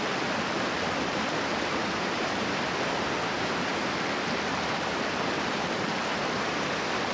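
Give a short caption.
Rushing white water of river rapids, a steady loud hiss of water over rocks.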